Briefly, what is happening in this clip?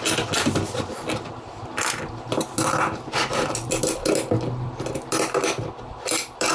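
Ratchet wrench clicking in rapid bursts with short pauses, as the 13 mm nuts clamping the two halves of a Vespa split rim are tightened.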